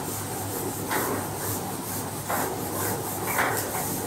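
A whiteboard being wiped with an eraser: several short, faint rubbing strokes a second or so apart.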